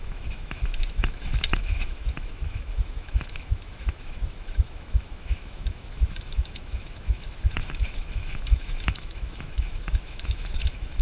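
Mountain bike ridden over rock slabs and rocky singletrack: a low rumble from the tyres on rock, with frequent irregular thumps and sharp clicks and rattles from the bike.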